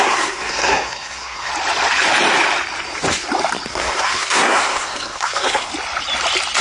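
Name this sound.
water splashing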